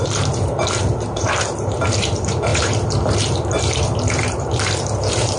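Bare hand squishing raw sliced beef through a sticky marinade of starch, soy sauce and oil in a glass bowl: faint, irregular wet squelches and smacks.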